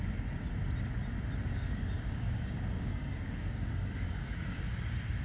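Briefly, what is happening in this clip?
Cessna 402B's two turbocharged six-cylinder piston engines at takeoff power: a steady drone with a low hum as the twin runs away down the runway.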